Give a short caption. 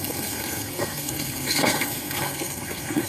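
Sharp knocks and taps.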